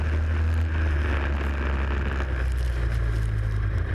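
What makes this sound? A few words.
kart engine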